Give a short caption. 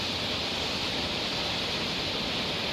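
Cyclone-force wind and heavy rain blowing steadily.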